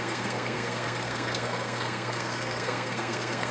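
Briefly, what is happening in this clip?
Steady rush of circulating aquarium water from the tank's filter or pump return, with a constant low hum underneath.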